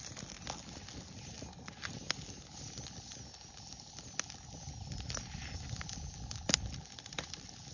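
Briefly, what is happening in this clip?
Small wood campfire crackling, with scattered sharp pops.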